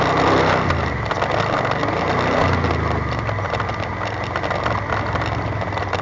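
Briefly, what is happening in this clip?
Engine of a four-seat side-by-side utility vehicle running at low speed over rough rock, its pitch rising and falling with the throttle.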